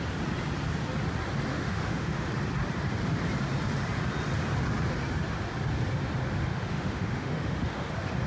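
Steady low rumble of city street traffic, an even outdoor noise with no single sound standing out.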